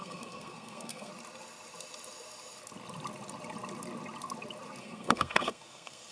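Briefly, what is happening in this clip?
Scuba diver breathing through a regulator, heard underwater.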